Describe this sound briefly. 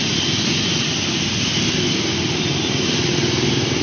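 Steady outdoor background: a low, even mechanical drone under a constant high hiss.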